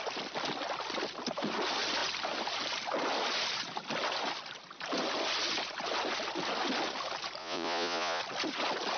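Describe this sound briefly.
A horse's hooves splashing through shallow water: a dense, continuous run of irregular splashes and sloshing.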